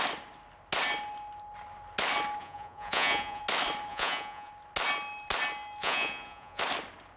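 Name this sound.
pistol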